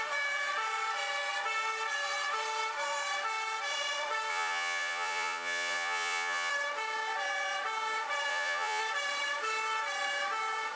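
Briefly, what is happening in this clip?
Dutch fire engine two-tone sirens sounding.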